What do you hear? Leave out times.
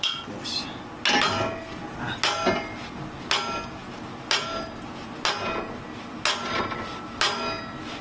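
Sharp metal-on-metal knocks, each with a brief ring: a few irregular ones.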